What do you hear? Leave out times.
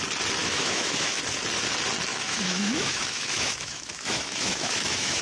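Plastic packaging crinkling and rustling: a black plastic courier mailer being handled and a garment in a clear plastic bag being pulled out and turned over in the hands.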